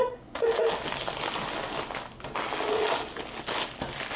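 Clear plastic bag crinkling as a bag of diamond-painting drill packets is pulled from a rolled canvas and handled, with a few short pitched sounds in the first second.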